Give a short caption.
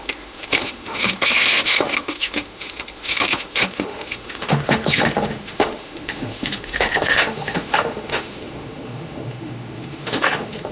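Masking tape being pulled off the roll, torn and pressed down onto small plastic parts: irregular ripping and crinkling sounds.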